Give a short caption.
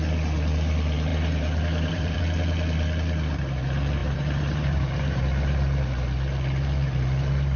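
Supercharged 1955 Chevrolet Nomad's V8 running steadily at low speed as the car pulls away.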